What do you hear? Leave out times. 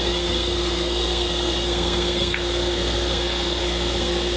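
Table saw ripping cedar strips, its motor and blade running steadily together with a shop dust collector.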